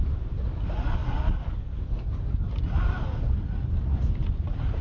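Wind buffeting the microphone, a steady low rumble, with a couple of faint brief pitched sounds about a second and three seconds in.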